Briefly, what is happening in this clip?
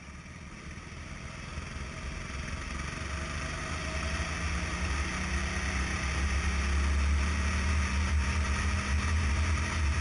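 Go-kart engine running as the kart drives round the track, heard from the driver's helmet, with a heavy low rumble.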